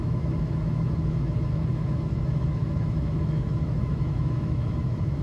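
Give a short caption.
Steady in-flight cabin noise of a Boeing 777-300ER heard from a window seat over the wing: a low, even rumble of the GE90-115B turbofans and rushing airflow.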